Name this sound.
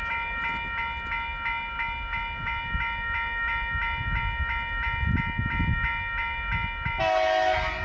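train horn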